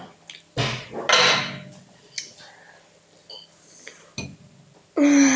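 A girl's wordless vocal sounds while eating: a loud breathy burst about one and a half seconds in and a held voiced sound near the end. Between them come a few small clicks of a metal fork on a plate.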